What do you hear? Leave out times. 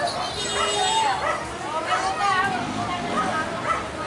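A crowd of children chattering and calling out at once, many high voices overlapping.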